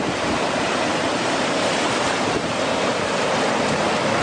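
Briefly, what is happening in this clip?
Sea surf breaking and churning against rocks at the water's edge.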